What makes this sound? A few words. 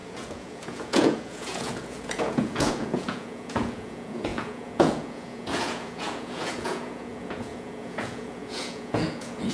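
handling clatter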